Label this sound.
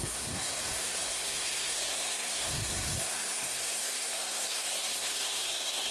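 outdoor ambience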